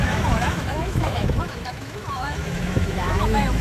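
People talking over the steady low rumble and road noise of a slow-moving vehicle.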